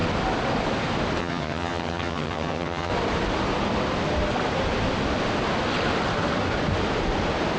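Steady rush of river water around a paddled raft, with wind on the microphone and a brief low thump near the end.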